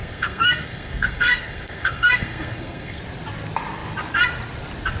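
Farm poultry calling: a run of short, harsh calls, about two a second, with a pause of a second or so in the middle.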